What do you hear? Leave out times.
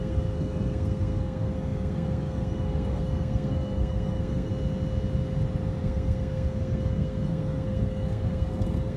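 Cabin noise of an Embraer 175LR jet climbing after takeoff: a steady low rumble of airflow and its wing-mounted GE CF34-8E turbofan engines, with a steady mid-pitched hum over it.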